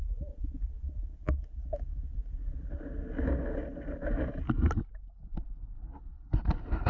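Muffled underwater rumble and knocks of a waterproof action camera submerged in a lake, then water splashing and knocking as the camera is lifted out of the water in the second half.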